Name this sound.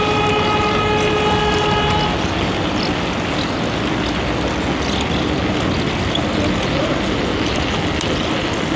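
car horn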